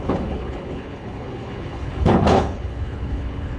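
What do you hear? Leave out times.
Stones being dropped into a tractor's steel trailer bed, giving sharp knocks.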